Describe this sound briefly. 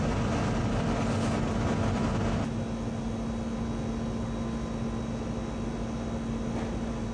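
Steady whirring hum of a running convection oven's fan and other bakery machinery.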